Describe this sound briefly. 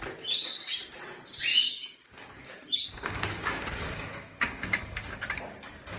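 Timbrado Español canaries in breeding cages giving many short, falling chirps over and over, with bursts of wings fluttering in the cage.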